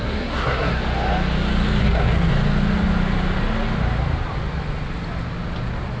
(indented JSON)
{
  "title": "龍興市場, Banqiao Dist., New Taipei City - Old street market",
  "date": "2017-08-25 11:45:00",
  "description": "Walking through the Traditional Taiwanese Markets, Traffic sound, vendors peddling, Binaural recordings, Sony PCM D100+ Soundman OKM II",
  "latitude": "25.00",
  "longitude": "121.44",
  "altitude": "17",
  "timezone": "Asia/Taipei"
}